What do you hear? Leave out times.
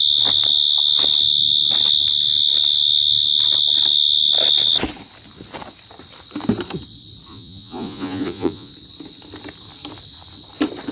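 A dế cơm, the large brown burrowing cricket (Brachytrupes portentosus), calls from the mouth of its burrow in one loud, unbroken high trill.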